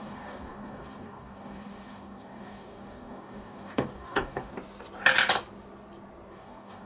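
Kitchen crockery and utensils clattering: a few light knocks, then a brief louder clink-and-clatter of dishes.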